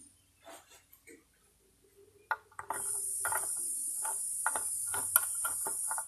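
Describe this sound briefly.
Soldering iron tip tapping and clicking against the solder joints of a circuit board while cold joints are reflowed.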